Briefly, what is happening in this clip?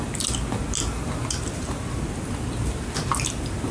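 Close-miked mouth chewing soft kakanin coated in grated coconut.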